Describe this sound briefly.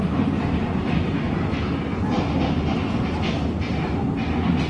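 Sound of an electric train running on rails, played over speakers in a museum theater show: a steady rumble with irregular clicks from the track.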